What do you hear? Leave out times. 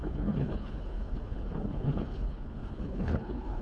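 Car driving on a snowy road: a steady low rumble of engine and tyres, with a few short knocks and clicks here and there.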